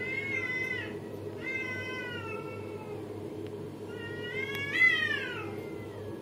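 Two cats in a challenge standoff, moaning and yowling at each other: three long, wavering calls, the last one the loudest and sliding down in pitch at its end.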